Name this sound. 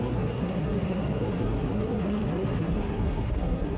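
ship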